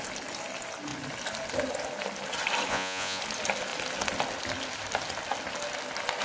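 Chicken-mince gola kababs deep-frying in hot oil in an aluminium pan: a steady sizzle full of fine crackles, which grows a little louder partway through as more kababs go into the oil.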